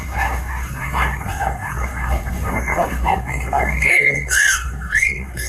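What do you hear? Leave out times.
A litter of young puppies whimpering and squealing in many short, high-pitched, overlapping cries.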